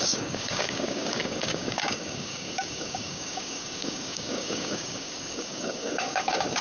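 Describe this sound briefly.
Cumin seeds sizzling in hot cooking oil.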